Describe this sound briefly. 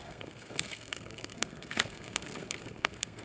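Freshly lit campfire of dry twigs over fatwood catching and crackling, with irregular sharp pops and snaps.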